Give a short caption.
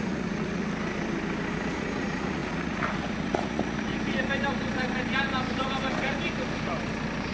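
Diesel engine of a JCB backhoe loader idling steadily.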